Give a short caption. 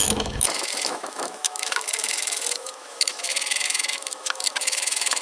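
Hand ratchet with a 1/2-inch socket clicking in short runs as it backs out the six bolts holding the volute on a booster pump, with a few scattered metal clicks in between.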